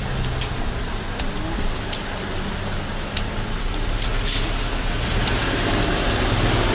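Street traffic noise: a steady low engine rumble from road vehicles, with a few light clicks and a short hiss about four seconds in.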